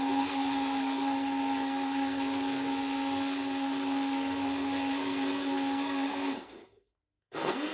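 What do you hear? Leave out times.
Willsence personal bottle blender running, its motor blending a thick green smoothie of spinach, avocado, banana and blueberries.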